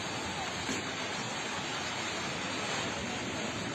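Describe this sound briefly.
Multi-storey apartment building collapsing: a loud, steady roar of falling masonry and rushing dust, with faint shouts in it.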